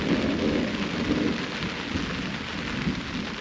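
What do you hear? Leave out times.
Steady rain falling, with thunder rumbling low several times.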